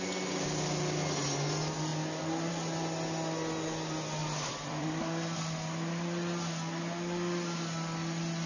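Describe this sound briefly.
Electric juicer running, its motor whirring steadily as carrots are pushed down the chute and shredded. The motor's pitch drops and shifts several times as the load changes.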